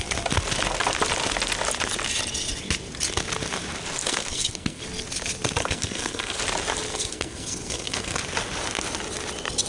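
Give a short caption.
Blocks of gym chalk crushed and crumbled in the hands: a crunchy white chalk block giving dense, irregular dry crunches and crackles.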